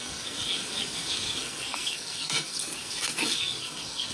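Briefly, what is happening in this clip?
Small birds chirping continuously in the background, with about four sharp clinks of a metal ladle against the pot and plate as chicken is spooned onto rice.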